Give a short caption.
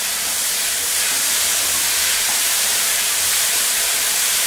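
Chopped tomato, carrots and beans sizzling steadily in oil in a frying pan, stirred with a wooden spatula.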